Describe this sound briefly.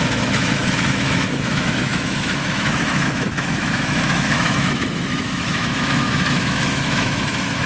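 New Holland TX32 combine harvester running steadily as it harvests, a continuous engine and threshing drone with higher tones that waver slightly up and down.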